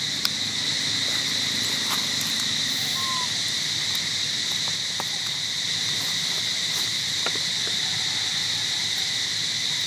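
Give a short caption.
Steady chorus of insects: a continuous high-pitched drone that holds level throughout, with a few faint clicks here and there.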